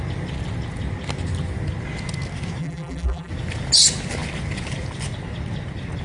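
Dry leaf litter rustling and crackling as a baby macaque moves over the forest floor, with one short sharp crackle about three and a half seconds in, over a low steady rumble.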